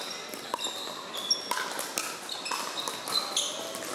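Pickleball paddles popping against the plastic ball in rallies, with sneakers squeaking briefly on the hardwood court and a murmur of voices behind.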